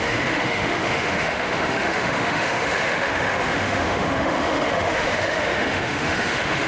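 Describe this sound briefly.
Double-stacked container wagons of a freight train rolling past close by: a steady clatter of steel wheels on the rails, with wavering high wheel squeal on top.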